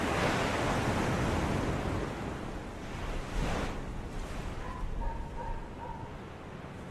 午沙港, Beigan Township - Sound of the waves
Sound of the waves, Very hot weather, Small port
Zoom H6 XY
馬祖列島 (Lienchiang), 福建省 (Fujian), Mainland - Taiwan Border, 13 October 2014